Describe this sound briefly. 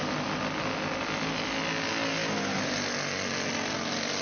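Racing karts' small engines running hard on a dirt oval, their pitch rising and falling over and over as they go round the turns and down the straights.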